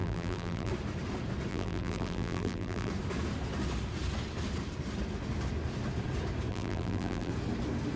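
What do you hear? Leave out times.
CN freight train of covered hoppers and tank cars rolling steadily past, with its wheels clacking on the rails.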